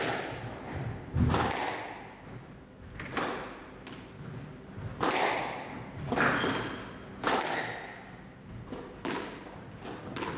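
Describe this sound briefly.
Squash rally.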